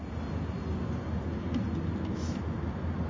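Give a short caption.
Steady low rumble of distant traffic.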